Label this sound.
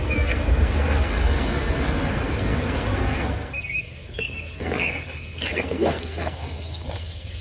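bird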